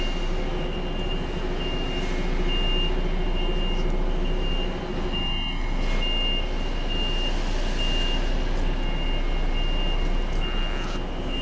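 Reversing alarm beeping at a steady rate, over the steady running of an idling truck diesel engine.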